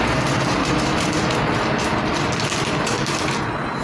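Scissors cutting through brown pattern paper: a steady run of small crisp snips and paper crunching that eases off slightly near the end.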